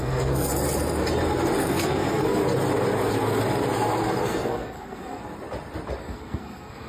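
Toyohashi Railway streetcar no. 3203 rolling past at close range: a heavy rumble of wheels on the rails over a low steady motor hum, which drops off sharply about four and a half seconds in, followed by a few short clicks of the wheels on the track.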